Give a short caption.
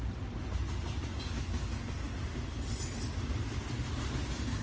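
A double-stack container freight train rolling past at close range: a steady, heavy rumble of steel wheels on rail, with a few sharp clicks as wheels cross rail joints.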